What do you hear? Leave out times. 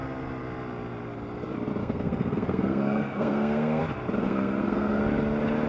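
Dirt bike engine running hard under the rider, its note rising in pitch and dropping back several times as the bike accelerates and shifts.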